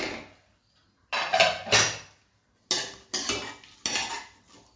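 Stainless steel pressure cooker lid clanking as it is lifted off. Then a metal spoon scrapes and knocks against the inside of the steel pot in three short bouts of stirring.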